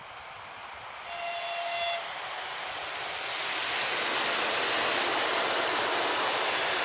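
A ChS7 electric locomotive hauling a passenger train approaches with a rising rush of wheel and rail noise. It gives one short horn blast about a second in, then passes close by, and the carriages' wheels run past in a loud, steady rush.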